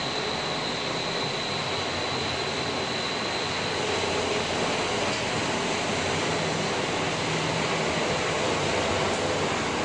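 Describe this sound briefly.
Industrial breadcrumb production line running: a steady, dense machinery noise of motors and crushing equipment, with no clear rhythm or pauses.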